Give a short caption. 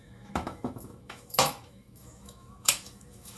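Scattered light clicks and knocks of a cane, a gait-belt buckle and shuffling feet as a person with a walking boot turns and sits down on a toilet.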